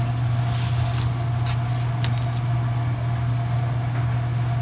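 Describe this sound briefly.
A steady low hum from running machinery, with a few faint clicks and a brief rustle as adhesive foam sealing tape is peeled from its backing and pressed around the speaker cutout of an MDF box.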